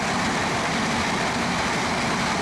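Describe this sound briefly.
Hayabusa Shinkansen bullet train running through the station at speed.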